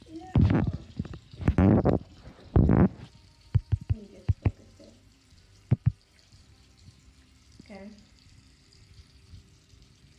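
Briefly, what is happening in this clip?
Handling noise from a tablet held close to its microphone.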